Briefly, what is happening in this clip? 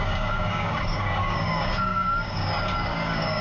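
Lamborghini race car's V10 engine heard from inside the cockpit, its pitch climbing through the gears and dropping on downshifts, lap-style.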